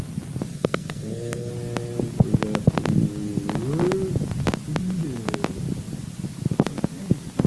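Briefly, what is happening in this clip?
Irregular light clicks and knocks from a handheld recording device being moved and handled.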